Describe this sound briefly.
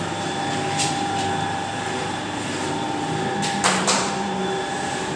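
14-roller automatic noodle-making machine running.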